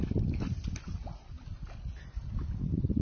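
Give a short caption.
Water sloshing and splashing as a hooked trout is played at the surface and brought to a landing net, coming in several surges.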